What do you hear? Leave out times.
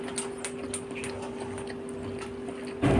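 Hand-eating sounds over a steady low hum.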